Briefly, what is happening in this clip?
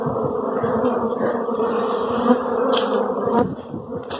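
A dense colony of honey bees buzzing, a loud steady hum of many wings.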